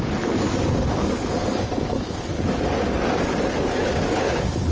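Steady rushing wind noise on the microphone of a camera moving down a ski slope.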